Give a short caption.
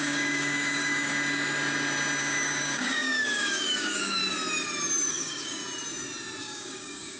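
Model jet turbine's rotor whining steadily in its cool-down cycle.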